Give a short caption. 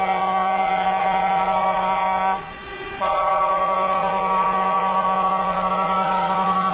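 Truck air horns sounding a chord of several steady tones in two long blasts.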